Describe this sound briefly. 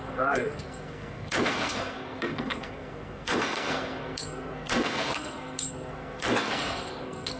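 CZ 97 B .45 ACP pistol fired in an indoor range.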